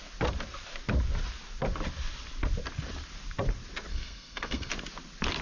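Footsteps on the wooden plank deck of a suspension footbridge: a sharp knock a little under once a second over a low rumble.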